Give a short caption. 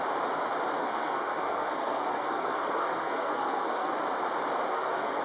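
Fast-flowing river rushing over rocks: a steady, even rush of water with no breaks.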